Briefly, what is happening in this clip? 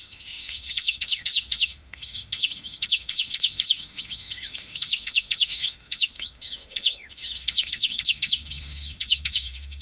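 Bar-winged prinia (ciblek) giving its excited, rapid-fire 'nembak' call.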